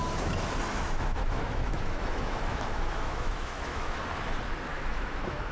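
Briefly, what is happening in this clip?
City bus running at a stop as passengers step off through its door, a dense steady noise.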